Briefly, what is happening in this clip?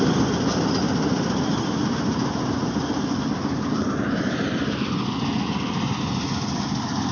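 New Hind 999 combine harvester running steadily while cutting and threshing rice paddy, a continuous loud engine and machinery drone.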